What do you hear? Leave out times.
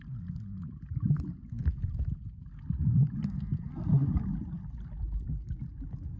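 Muffled underwater sound from a camera held below the surface: water rushing and gurgling against it in a low rumble that surges and eases as the swimmer moves, with scattered sharp clicks.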